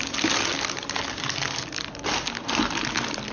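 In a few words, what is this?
plastic wrap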